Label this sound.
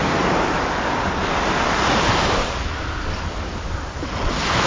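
ocean waves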